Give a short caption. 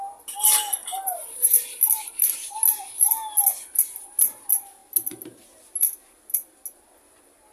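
Glass bangles clinking rapidly on a wrist as a paratha is rolled out with a wooden rolling pin on a wooden board, in quick runs of light chinks.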